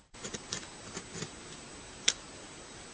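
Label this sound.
beaver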